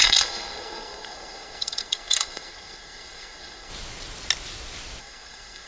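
The echo of a handgun shot, fired just before, dying away over about a second. A few sharp clicks follow.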